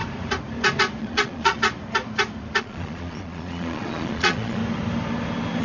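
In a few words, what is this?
bus horn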